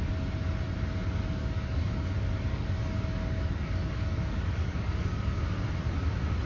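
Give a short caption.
Cabin noise of a Boeing 787-8 Dreamliner during takeoff: a loud, steady, deep rumble of the engines and airflow, with a faint thin whine that fades in and out.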